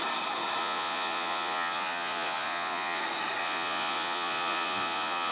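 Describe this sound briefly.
A few light handling clicks.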